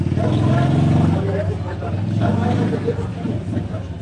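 A motor vehicle's engine running close by, loudest about a second in and fading away as it passes, with people talking in the street around it.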